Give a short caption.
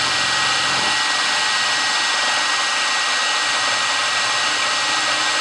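Grizzly G0704 benchtop milling machine running steadily, its small end mill cutting spokes into a 6061 aluminum flywheel, with a steady high whine over the machine noise.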